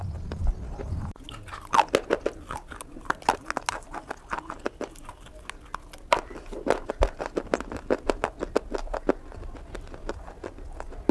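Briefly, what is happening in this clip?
Close-miked, sharp, irregular crunches of a person biting and chewing pieces of a slate clay bar.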